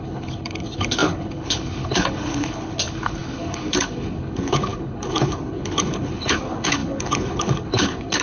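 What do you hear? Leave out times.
Sewing machine stitching a metal zipper into denim.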